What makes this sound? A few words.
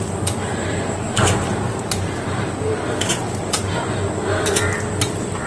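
fork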